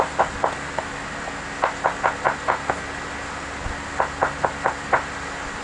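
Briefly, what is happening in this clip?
Kitchen knife slicing a block of tempeh on a wooden cutting board.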